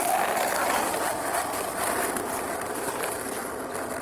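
Skateboard wheels rolling over asphalt: a steady rolling noise that slowly fades.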